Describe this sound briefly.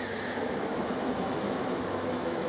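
Madrid Metro Serie 2000B train entering the underground station and braking along the platform to a stop. A steady loud rumble of wheels and running gear.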